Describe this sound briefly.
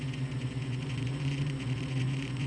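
Quadcopter electric motors and propellers whirring steadily, the pitch wavering up and down as the throttle changes.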